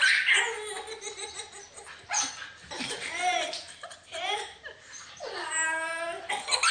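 A young child and a woman laughing hard in repeated bursts, starting suddenly; about five and a half seconds in one laugh is drawn out into a longer held note.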